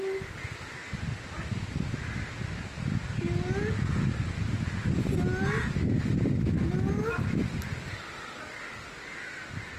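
Crows cawing, short rising calls repeated every second or two over a low rumbling noise that is loudest about five to seven seconds in.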